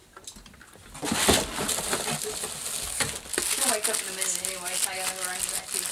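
Plastic wrap on a pair of headlight assemblies crinkling and rustling with small clicks as they are handled in a cardboard box, starting about a second in after a short quiet spell.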